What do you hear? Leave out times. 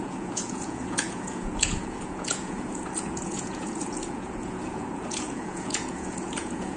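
Close-miked eating with the hands: many short, wet, irregular smacking clicks of chewing, and rice being squished and mixed by fingers on a steel plate, over a steady low hum.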